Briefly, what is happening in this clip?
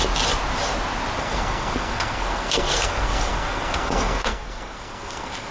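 Kitchen knife cutting okra on a plastic cutting board.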